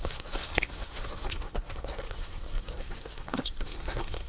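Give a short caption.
Close-miked biting and chewing of a soft snow-skin cake filled with cream and sponge cake: many short, wet mouth clicks and smacks.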